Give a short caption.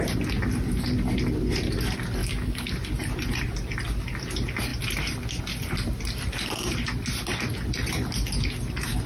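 Litter of four-week-old Old English Sheepdog puppies eating a snack out of a muffin tin.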